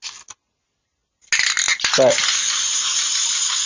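Aerosol spray paint can spraying: a steady hiss that starts about one and a half seconds in, with a few rattling clicks as it begins.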